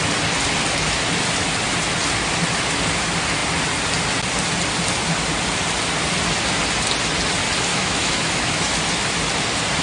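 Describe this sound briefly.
Heavy rain pouring down on an asphalt car park, a steady, unbroken hiss of drops splashing on the pavement.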